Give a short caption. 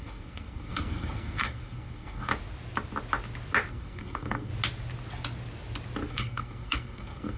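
Diamond painting drill pen picking round resin drills from a plastic tray and pressing them onto the canvas: small, irregular clicks and taps, some in quick clusters with pauses between.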